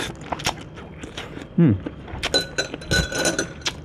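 A run of light clinks and knocks of tableware being handled, a few of them ringing briefly. A short grunt about two seconds in.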